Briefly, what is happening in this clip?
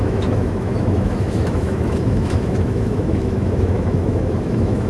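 Eurostar high-speed train running at speed, heard from inside the carriage: a steady low rumble of wheels on track.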